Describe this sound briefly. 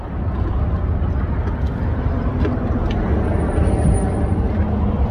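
Steady low outdoor background rumble.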